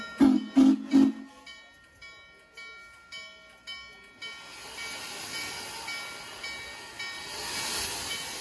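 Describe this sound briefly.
Steam locomotive.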